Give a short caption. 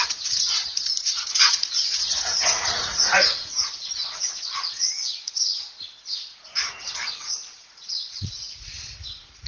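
Huskies and a pointer-type dog vocalizing while they play-fight: low rumbling sounds.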